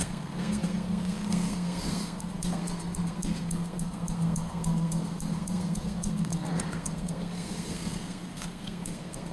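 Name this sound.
scissors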